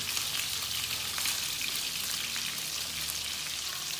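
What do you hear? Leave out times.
Pork ribs sizzling as they fry in a pan, a steady hiss, with occasional light clicks of chopsticks stirring against the cookware.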